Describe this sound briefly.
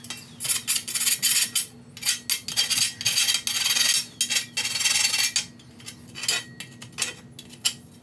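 Hand file scraping along the cut edges of a steel Unistrut channel in repeated, irregular strokes, deburring the metal.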